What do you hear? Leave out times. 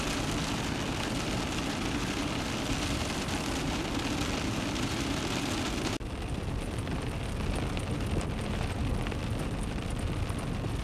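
Rain and wind on a VW T4 camper van, heard from inside with raindrops on the windows.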